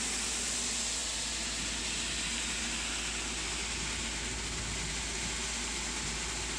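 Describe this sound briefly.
Cutter suction dredger at work: a steady heavy engine drone under the rushing and splashing of water and dredged slurry.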